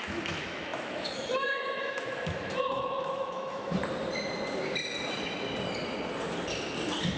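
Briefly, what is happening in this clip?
Table tennis balls clicking on bats and the table in quick knocks, some with a short ringing ping. Under them runs the steady chatter of a large, echoing sports hall.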